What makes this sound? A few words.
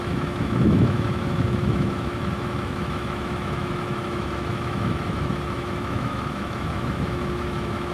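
engine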